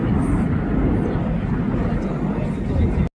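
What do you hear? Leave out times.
Jet engines of a formation of four display jets flying past.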